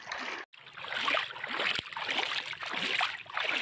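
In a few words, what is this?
wading water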